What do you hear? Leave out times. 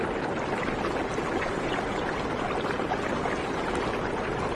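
Steady rush of running water, swelling briefly louder now and then.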